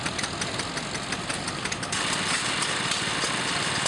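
Antique stationary flywheel gas engines running, with a regular rhythm of sharp ticks, several a second, over a low hum. A little over halfway through, the sound jumps to a louder, busier clatter with more hiss, from another group of old engines.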